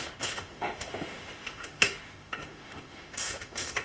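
Sparse light clicks and ticks of a small hand tool loosening the head-plate screws on a small air compressor pump, with one sharper click about one and a half seconds in.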